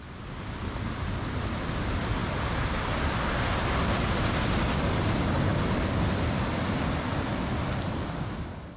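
Steady rushing noise like wind or surf, fading in, swelling to its loudest midway and fading out near the end.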